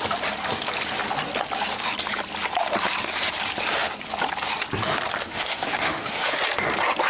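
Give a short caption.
Food preparation: raw pork being mixed by hand in a stainless steel bowl, with a steady run of clicks, knocks and wet sounds.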